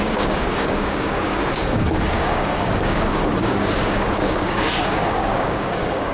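A cloth wiping marker off a whiteboard in repeated rubbing strokes, which weaken near the end.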